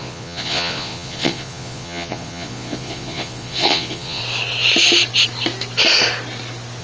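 A few short clacks of plastic stacking rings knocking against the toy's post, with breathy sniffs and exhales, the loudest about five and a half seconds in, over a low steady hum.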